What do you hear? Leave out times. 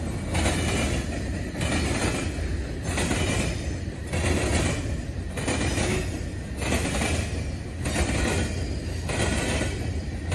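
Freight train of covered hopper cars rolling past: a steady low rumble of steel wheels on rail.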